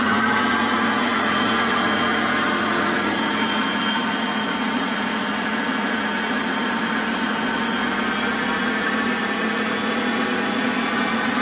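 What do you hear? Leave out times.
Mini lathe spindle motor starting with a click.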